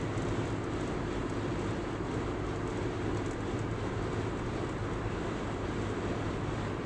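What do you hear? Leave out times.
Steady road noise of a car cruising on a highway: tyre roar and engine hum with a constant low drone, unchanging throughout.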